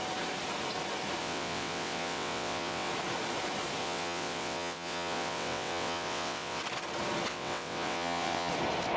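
Double-belt colour sorter for recycled plastic flakes running, a steady rushing noise of flakes pouring through its chutes over the hum of the machinery.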